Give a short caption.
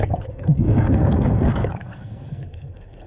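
Scuba regulator breathing underwater.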